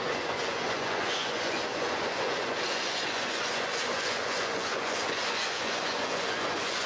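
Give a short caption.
Double-stack intermodal freight train's well cars rolling past slowly: a steady rumble of steel wheels on rail, with the clickety-clack of wheels over the rail joints.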